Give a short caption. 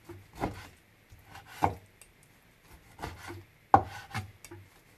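Chinese cleaver slicing raw chicken breast on a plastic cutting board.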